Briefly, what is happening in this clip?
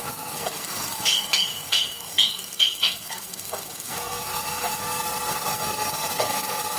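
Stick welding arc crackling and hissing steadily against a steel truck wheel rim.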